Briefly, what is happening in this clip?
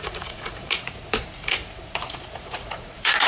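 Keycaps being pushed one at a time onto the red-stemmed switches of a mechanical keyboard: irregular plastic clicks and taps as each cap seats and the switch is pressed down.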